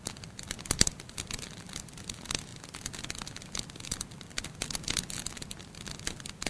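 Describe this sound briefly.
Wood logs burning in a fireplace, crackling with a dense, irregular run of small snaps and pops.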